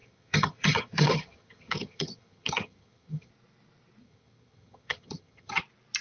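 Computer keyboard typing: about a dozen short, irregular key clacks in two bursts, with a pause of about a second and a half between them.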